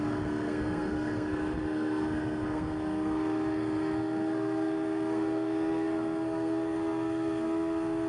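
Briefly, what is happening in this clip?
Outboard motor of a speedboat running at high, steady throttle while towing.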